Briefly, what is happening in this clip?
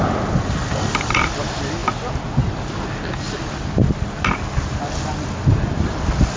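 Wind buffeting an outdoor microphone by open water, a steady low rumble, with several sharp clicks and knocks scattered through it.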